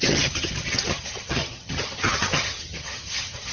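Footsteps and a puppy's paws moving across floor mats: a scattering of soft taps and scuffs, loudest near the start.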